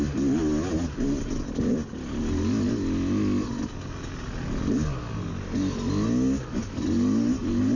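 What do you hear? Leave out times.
Dirt bike engine revving hard on a trail ride.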